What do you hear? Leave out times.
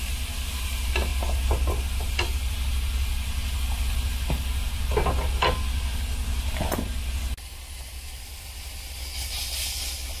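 Steak and chopped onions sizzling steadily in a hot frying pan, with scattered clicks and scrapes of a wooden spatula pressing and turning the meat.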